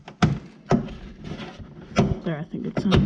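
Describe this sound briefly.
Irregular clicks, knocks and rattles of hands handling and fitting a round plastic cover onto the back of a UTV headlight, with the camera being bumped around.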